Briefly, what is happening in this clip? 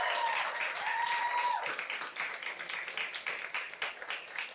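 Audience applauding in a small meeting room.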